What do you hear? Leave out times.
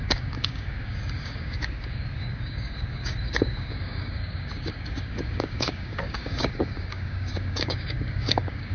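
Survive Knives GSO 4.5 Bushcraft, a Scandi-ground knife, whittling a thin stick: small irregular clicks and scrapes as the blade slices off shavings.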